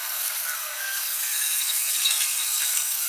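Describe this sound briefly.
Handheld rotary polisher with a buffing wheel working polished aluminum.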